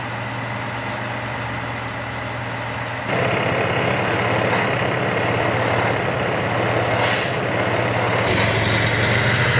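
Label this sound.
fire engine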